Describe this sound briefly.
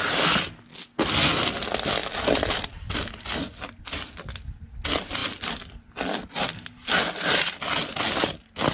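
Small pebbles of washed sapphire gravel rattling and scraping across a metal sorting table as hands sweep and spread them, in uneven bursts with short pauses.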